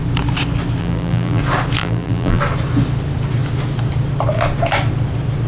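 Ceiling fan motor humming steadily while it runs, with a few light clicks and a louder double click near the end, as the light kit's pull-chain switch is pulled to turn the lights on.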